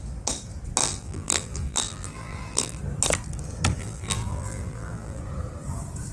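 A shard of fired red clay water pot struck with a steel tool against a hand-held stone, cracking and crumbling: seven sharp cracks about two a second, then a duller knock about three and a half seconds in.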